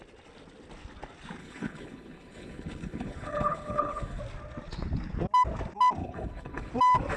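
Mountain bike riding down a wet, rocky trail, heard from an action camera on the rider: wind on the microphone and a rough rumble of tyres and bike over rock, growing louder about halfway through. Near the end, three short, loud beeps cut in.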